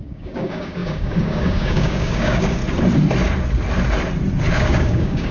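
Wind buffeting the microphone over the wash of sea water against a small boat's hull, a steady rumbling hiss that swells now and then.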